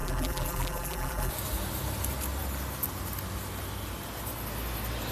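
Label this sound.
background noise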